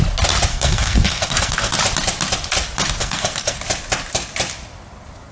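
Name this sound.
paintball marker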